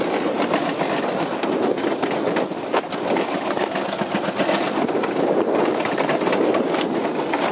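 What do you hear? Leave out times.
Summer toboggan sled running fast down a stainless-steel trough.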